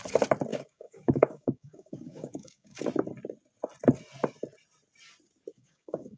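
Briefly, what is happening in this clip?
A dwarf hamster's paws scrabbling and pattering across a plastic floor close to the microphone, in irregular bursts with a few sharp knocks.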